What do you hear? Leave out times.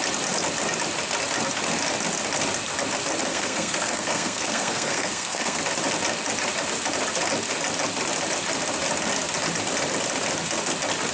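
Heavy rain pouring down in a loud, steady, dense hiss.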